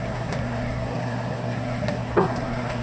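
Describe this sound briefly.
Wooden spoon stirring thick tomato soup in an enamel stockpot.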